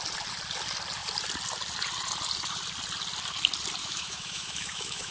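Irrigation water running and trickling steadily through flooded furrows between crop rows. One short click sounds about three and a half seconds in.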